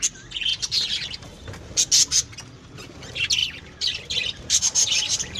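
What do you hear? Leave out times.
Budgerigars chirping and chattering.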